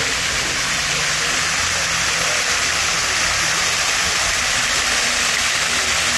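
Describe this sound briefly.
Steady rush of running, splashing water, growing gradually louder.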